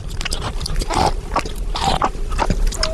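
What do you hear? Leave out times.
Close-miked chewing of crispy fried samosas: a steady run of irregular crunches and mouth clicks.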